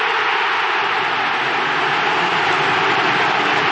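Stadium crowd cheering a goal, a steady wall of noise that swells slightly as it goes on.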